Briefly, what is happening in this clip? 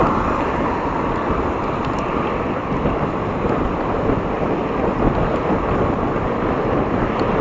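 Wind rushing over the microphone with steady road noise during a bicycle ride.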